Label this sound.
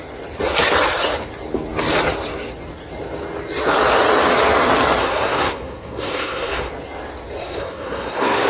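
powder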